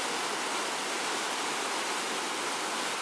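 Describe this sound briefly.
Whitewater rapids of the Niagara River rushing and breaking over rocks.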